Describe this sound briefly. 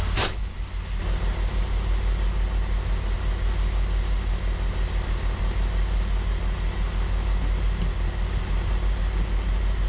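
Kenworth road train's diesel engine idling steadily, heard from inside the cab.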